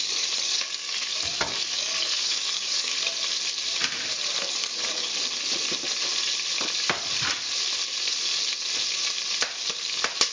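Steady sizzle of chicken frying in a pan, with a few sharp taps scattered through it as a carrot is peeled and cut on a board.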